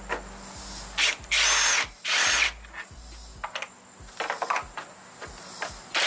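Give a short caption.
Ryobi cordless drill backing out the top headlight mounting bolts.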